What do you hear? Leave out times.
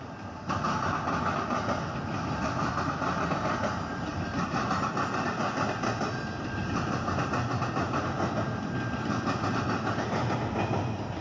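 Double-stack intermodal freight train rolling past.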